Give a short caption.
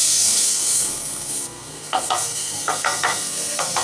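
Semolina-and-yogurt vegetable batter sizzling in a hot greased nonstick frying pan.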